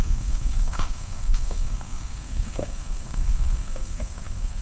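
Water lapping against a small boat's hull, with a gusting low rumble of wind on the microphone and a few faint, scattered ticks.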